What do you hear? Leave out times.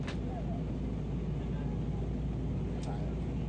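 Steady cabin noise of an airliner in flight.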